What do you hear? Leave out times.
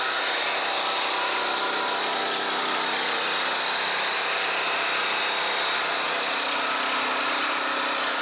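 Engine of a riding crop-spraying machine running steadily and loudly, heard close up while the machine works along the crop rows.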